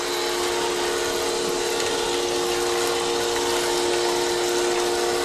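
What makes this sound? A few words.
gold panning machine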